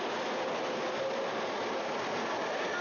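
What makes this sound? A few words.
train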